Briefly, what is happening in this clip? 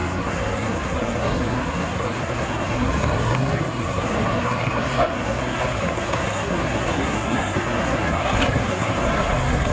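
Heavy diesel truck engine, the hydrovac truck's Caterpillar C15, running steadily.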